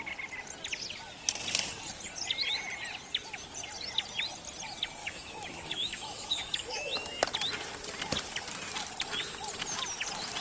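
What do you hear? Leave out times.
A chorus of many small birds chirping and calling.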